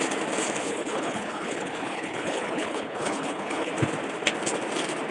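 Clear plastic wrapping on a parcel rustling and crinkling steadily as hands squeeze and turn it, with a few sharper crackles about four seconds in and near the end.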